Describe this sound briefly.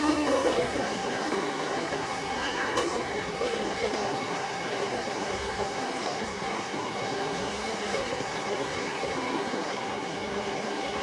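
Freight train of bogie hopper wagons rolling steadily past, with wheels and bogies rumbling on the rails and brief high squeals from the wheels now and then.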